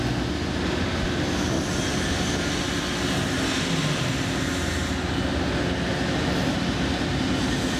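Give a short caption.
Steady machinery noise of a building site under construction.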